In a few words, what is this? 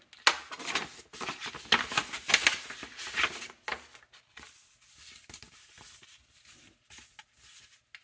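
packaging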